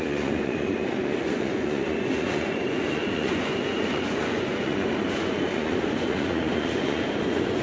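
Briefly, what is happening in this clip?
R143 subway car running through a tunnel, heard from inside the car: a steady wheel-and-rail roar.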